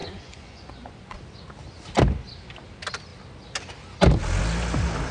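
A car door slams shut about two seconds in. About four seconds in, a car engine starts and runs with a steady low hum.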